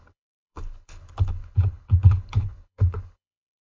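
Computer keyboard being typed on: an irregular run of keystrokes lasting about two and a half seconds.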